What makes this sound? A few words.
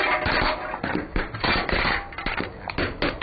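plastic crushing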